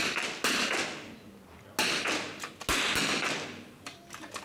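Four .22 rimfire target rifle shots in an indoor range hall, each a sharp crack with a trailing echo. The first two are about half a second apart and the next two follow about a second apart; a few fainter clicks come near the end.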